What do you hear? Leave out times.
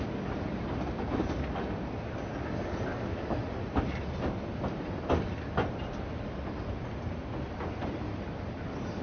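Passenger train running over a steel trestle viaduct, heard from an open carriage window. The wheels give a steady rumble broken by irregular sharp clicks and clacks from the rails.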